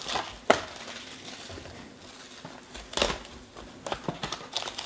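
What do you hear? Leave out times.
Plastic shrink wrap crinkling and tearing as it is stripped off a sealed box of baseball cards, with several sharp snaps where the plastic rips.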